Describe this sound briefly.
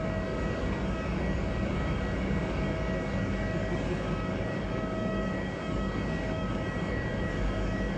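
Parked Airbus A321neo's auxiliary power unit running at the gate: a steady turbine whine with several high held tones over a broad rumble.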